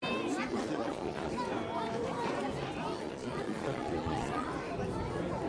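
Chatter of several people talking at once, with no single clear voice. The sound cuts in a moment after the start, following a brief silence.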